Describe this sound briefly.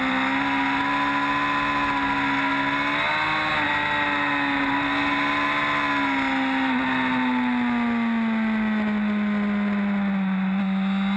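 Sport motorcycle engine held at high revs at track pace, its pitch sagging and climbing gently with the throttle.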